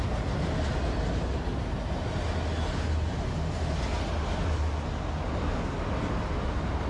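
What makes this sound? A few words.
freight train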